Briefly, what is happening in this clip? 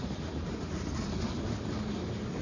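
A train rolling past, its car wheels clicking over the rail joints above a steady rumble.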